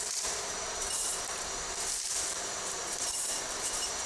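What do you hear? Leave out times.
Handfuls of coarse crushed-stone aggregate are scooped from a metal sieve pan and dropped into a cylindrical measure.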